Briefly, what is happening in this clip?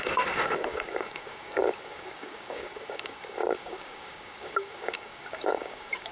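Muffled underwater swishing and gurgling as a snorkeler swims with fins.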